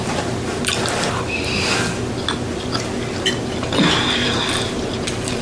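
A person chewing food, with small wet mouth clicks and smacks, and one slightly louder mouth sound about four seconds in.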